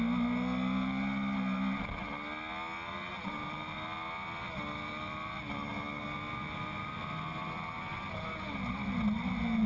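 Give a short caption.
Honda CBR 1000's inline-four engine on track, heard from on board, revving up through the gears and dropping in pitch as it slows for corners, over steady wind noise.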